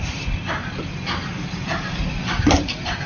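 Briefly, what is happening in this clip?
Road traffic passing.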